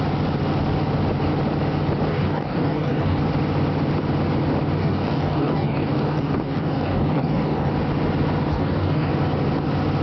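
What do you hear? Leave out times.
Tow boat's engine running steadily at constant pulling speed, heard from aboard, over an even rush of water and wind.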